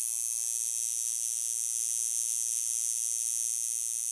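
Electric tattoo machine buzzing steadily as its needle works on the skin of a forearm.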